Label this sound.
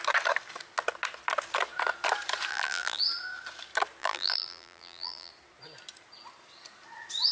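spoon stirring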